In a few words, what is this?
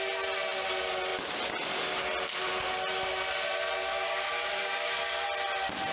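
fireworks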